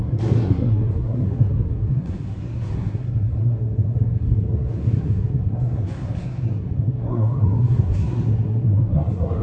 köln, maybachstr. - under bridge, traffic
under bridge, workers, different kind of traffic on and below the brigde